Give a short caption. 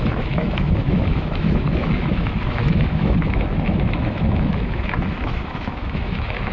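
Mountain bike tyres rolling fast over a loose gravel dirt road: a steady low rumble with a constant crunch and many small clicks of stones under the tyres.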